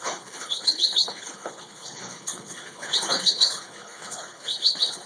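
Small caged songbirds chirping in three short, quick runs of three or four high notes, with soft rustles and wing flutters from birds moving in wire cages.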